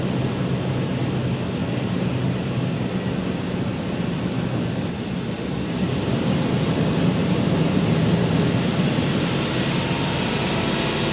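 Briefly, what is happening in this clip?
Lexus GX470's 4.7-litre V8 through its stock exhaust, held at raised revs.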